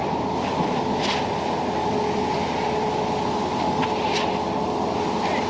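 Concrete pump truck running steadily during the pour, a constant mechanical drone with a steady hum. Short sharp hissing sounds come about every three seconds.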